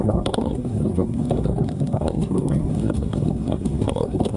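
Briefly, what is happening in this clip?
Wind rushing over a handlebar-mounted action camera's microphone on a mountain bike riding rough dirt trail, with steady rattling and knocking from the loose camera mount.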